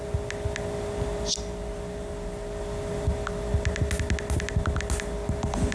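Long gel-extension fingernails tapping on a tablet's glass touchscreen while typing: a few scattered taps at first, then a quick run of taps from about three and a half seconds in. A steady low hum runs underneath.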